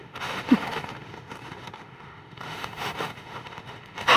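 Dry leaf litter rustling and crinkling in a few separate bursts, the loudest one near the end.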